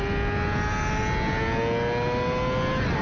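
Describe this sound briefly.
Sportbike engine pulling steadily up in pitch.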